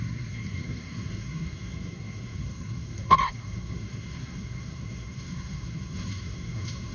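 A macaque gives one short, high, arched coo about three seconds in, over a steady low outdoor background rumble.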